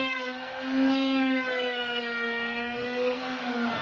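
Handheld electric trim router running at full speed while cutting a moulding along the edge of a wooden board: a steady high whine that wavers slightly in pitch as the bit takes the wood, dipping briefly in loudness about half a second in.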